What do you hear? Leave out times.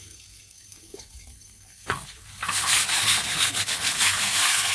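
Metal pot being scrubbed by hand under an outdoor hose, with water splashing.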